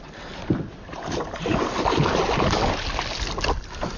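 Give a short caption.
Wind and water lapping around a small fishing boat, with faint clicks and handling noise from a baitcasting rod and reel during a cast and retrieve.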